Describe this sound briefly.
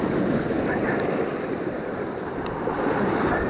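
Sea surf washing steadily against a rocky shore, mixed with wind rumbling on the microphone.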